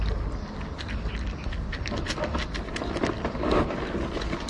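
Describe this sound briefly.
A kitten crunching dry cat kibble from a plastic dish, heard up close as irregular sharp crunches and clicks.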